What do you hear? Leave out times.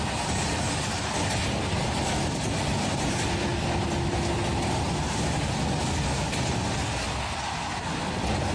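Long freight train of covered goods wagons rolling past at speed: a loud, steady rumble with the clatter of wheels running over the rail joints.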